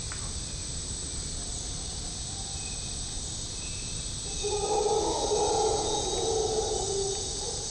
Soundscapes > Nature
Howler monkeys in the forests of South Pacific Costa Rica.